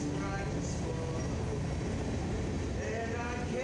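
A train passing close by: a loud, steady rumble of wheels and cars, with a man's singing and guitar strumming over it.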